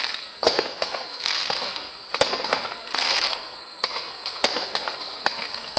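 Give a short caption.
Aerial fireworks display.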